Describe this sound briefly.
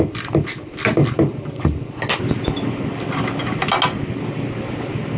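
Hand ratchet clicking and a steel spark plug socket clinking, irregular sharp clicks while the spark plug on a Kohler KT715 V-twin lawn mower engine is turned by hand.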